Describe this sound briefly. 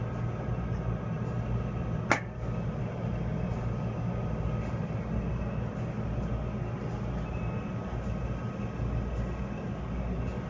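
Steady low machinery hum of a working industrial plant.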